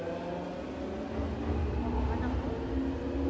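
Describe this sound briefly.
Electric commuter train at a subway platform.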